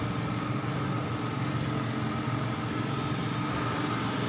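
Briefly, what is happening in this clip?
A 1 kVA Pelican portable generator's small engine running steadily, an even engine hum with no change in speed.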